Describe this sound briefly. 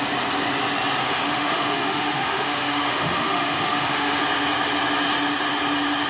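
Three-spindle CNC router machining a wood panel: steady spindle whine over the noise of the bit cutting, with tones that drop in and out as the cut changes.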